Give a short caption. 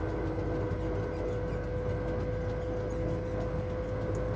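Vehicle driving at a steady cruise, heard inside the cab: continuous engine drone and tyre-on-road noise with a steady hum whose pitch drifts slightly.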